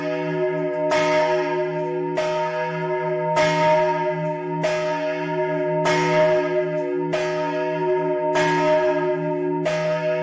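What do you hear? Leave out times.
The large church bell, tuned to E-flat and recast by Capanni in 1952, swung by hand rope in the Italian fast-swinging style.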